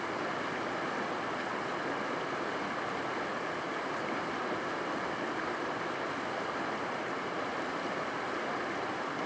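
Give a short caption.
A stream rushing steadily, an even wash of water noise without pause.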